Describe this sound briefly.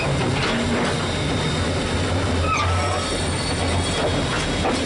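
Cab of the steam locomotive S.P.L.CO. #28 under way: steady rumble and rattling clatter of the locomotive and its wheels on the rails.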